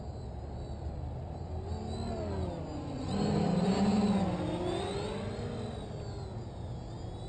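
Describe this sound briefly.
Quadcopter's four Cobra 2217 950kv brushless motors spinning 10x4.5 props: a buzzing whine that wavers in pitch as the throttle changes.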